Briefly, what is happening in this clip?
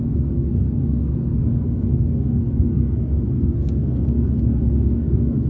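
Airbus A340 cabin noise in the climb: a steady low jet-engine and airflow rumble with an even hum running through it.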